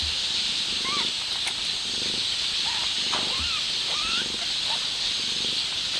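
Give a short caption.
Mother cat purring while newborn kittens nurse, with scattered short, high rising-and-falling squeaks from the kittens, over a steady high hiss.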